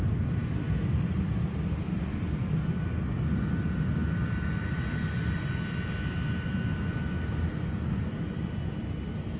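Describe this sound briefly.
Airbus A320-214's twin CFM56-5B jet engines at takeoff thrust during the takeoff roll: a loud, steady roar.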